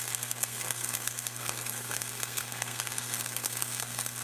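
Stick-welding arc from a 7018 electrode running a cap pass on a steel test plate: a steady crackling sizzle full of fine pops, over a low steady hum.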